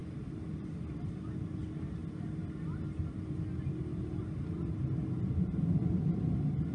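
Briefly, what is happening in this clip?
Low, steady rumble inside the cabin of a Boeing 777-200 taxiing after landing.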